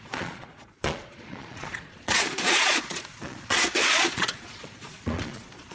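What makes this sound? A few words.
packing tape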